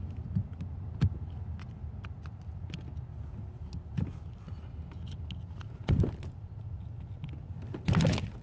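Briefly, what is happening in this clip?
Scattered small clicks and scrapes of a pick or awl working at the red plastic centre lock in a Ford EEC-IV harness connector.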